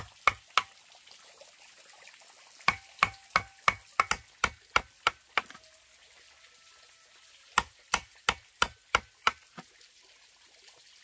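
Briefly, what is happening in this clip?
A metal chisel driven into a bamboo tube with a wooden mallet.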